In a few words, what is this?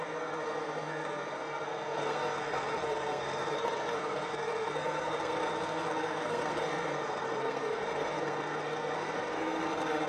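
diesel engine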